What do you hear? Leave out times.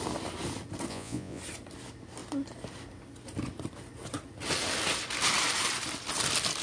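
Cardboard box flaps being handled.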